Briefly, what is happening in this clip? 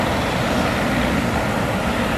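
Bell 407 helicopter's single turboshaft engine and rotors running on the ground.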